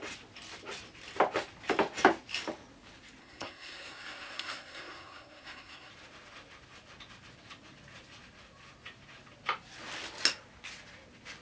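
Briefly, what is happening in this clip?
Hand tools working on an opened four-stroke scooter engine.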